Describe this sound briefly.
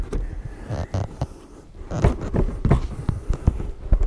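Irregular knocks, clicks and scraping of hands and a tool working at a plastic car interior trim panel while a small speaker is fitted into it, in short clusters with pauses between.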